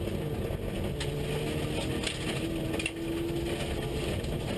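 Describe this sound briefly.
Rally car engine heard from inside the cabin, pulling hard through the gears: its pitch climbs and drops back at each shift, again and again. Under it runs a steady rush of tyre and gravel noise from the loose road surface.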